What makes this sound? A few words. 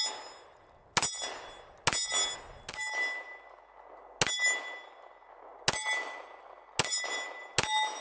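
pistol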